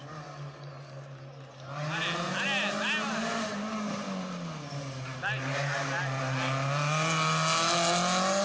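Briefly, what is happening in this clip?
Rally car engine approaching and passing at speed, its pitch rising and falling as it is revved through the gears.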